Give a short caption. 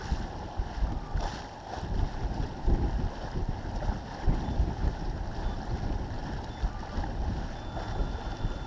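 Wind buffeting the microphone in uneven gusts over the rush and splash of water along the hull of a First 30 sailboat heeled under sail.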